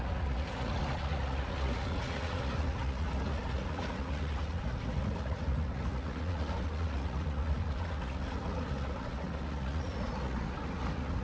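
Small fishing boat's engine running steadily, a low drone under a continuous rushing noise.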